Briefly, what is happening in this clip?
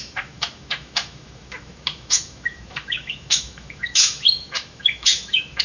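Budgerigar chattering.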